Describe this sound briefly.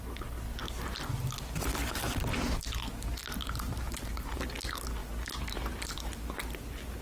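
Close-miked chewing of sour gummy worm candy.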